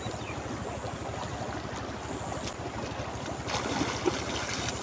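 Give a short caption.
Steady rush of river water flowing past a muddy bank.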